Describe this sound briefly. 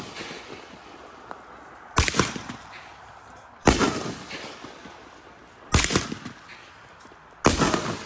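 Consumer fireworks cake firing aerial shots one after another.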